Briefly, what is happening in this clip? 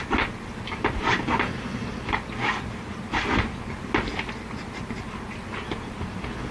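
A cat and a dog sparring on a cushioned couch.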